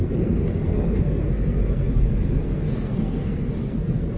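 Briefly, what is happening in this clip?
A moving car heard from inside: a loud, steady low rumble of engine and tyres on the road.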